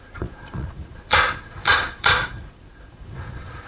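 A paintball marker firing three sharp shots about half a second apart, after a couple of faint knocks.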